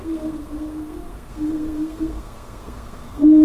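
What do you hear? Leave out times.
A woman humming a slow, wordless tune to herself in held notes broken into short phrases.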